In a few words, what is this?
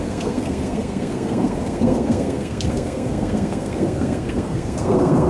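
thunderstorm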